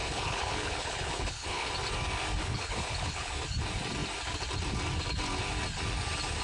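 Cordless drill running steadily under load, drilling into the top of the wooden post, easing off briefly three times.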